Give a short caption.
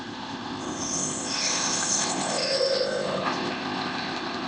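Mack LR garbage truck's engine running as the truck pulls up to the curb.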